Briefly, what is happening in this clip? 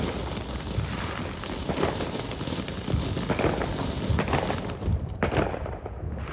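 Consumer fountain firework spraying with a hiss and irregular sharp crackles and pops.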